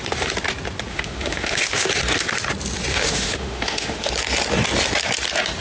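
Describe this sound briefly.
Close-up handling sounds: plastic-wrapped sachets rustling and crinkling as they are packed into a plastic organizer, with scattered sharp taps and clicks of hard plastic cases.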